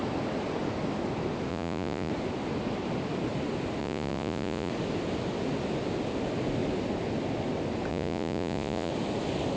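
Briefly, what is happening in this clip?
North Sea surf on a sandy beach: a steady rush of breaking waves, swelling a little now and then.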